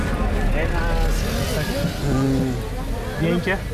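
Men's voices talking over a steady low rumble of road traffic.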